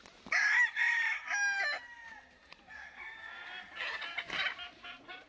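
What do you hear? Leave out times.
Gamefowl roosters crowing several times.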